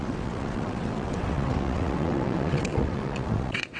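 Steady outdoor rushing noise, a haze of wind and road noise with a low rumble, that drops away just before the end, with a couple of short clicks.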